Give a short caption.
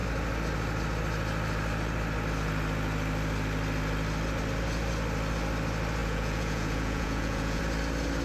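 Bobcat M970 skid-steer loader's engine running steadily, heard from inside the open cab while the machine carries a round hay bale.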